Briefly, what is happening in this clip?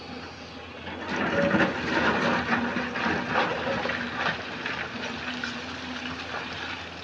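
JCB tracked excavator's diesel engine running under load while its bucket digs into a heap of broken rock.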